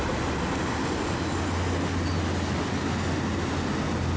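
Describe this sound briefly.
Large sportfishing yacht running through rough water: a steady rush of waves and bow spray.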